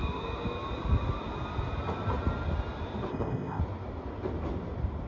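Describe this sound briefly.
Alstom Citadis tram pulling away, its electric traction motors whining in a steadily rising pitch as it gathers speed, over a low rumble from the wheels on the rails.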